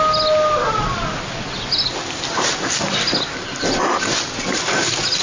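Crickets chirping steadily, with small bird chirps, while a piglet in straw gives a series of short grunts and snuffles, the loudest about three and a half seconds in. A steady tone stops about half a second in.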